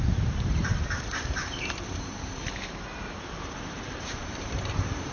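Birds calling outdoors: a few short high chirps and a brief run of quick calls about half a second in, over a steady low rumble that is typical of wind on the microphone.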